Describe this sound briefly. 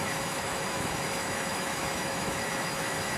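F/A-18 Super Hornet jet engines running at close range on a carrier flight deck.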